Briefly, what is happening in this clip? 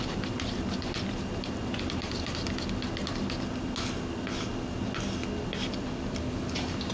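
Wooden stir stick scraping and clicking against the sides of a clear plastic cup as it stirs two-part liquid plastic (Smooth-On Crystal Clear 202), a run of faint, irregular ticks and scrapes. The parts are being worked together to clear the haze from the mix.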